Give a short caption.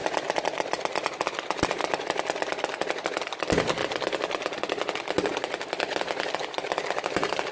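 Sanseverese-style firework batteria.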